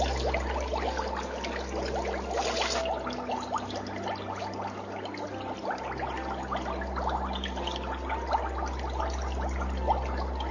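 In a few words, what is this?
water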